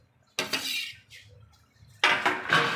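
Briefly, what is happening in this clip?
Metal spatula scraping and clattering against a stainless steel plate and bowl as chopped onions and tomatoes are pushed into the poha.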